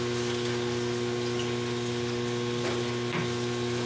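Submersible pump in a hydroponic flood-and-drain reservoir running with a steady electrical hum as it pumps water up to flood the table and saturate the rockwool cubes. There is a light tap a little after three seconds.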